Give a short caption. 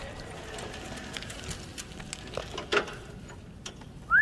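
Scattered light clicks and taps in a quiet room.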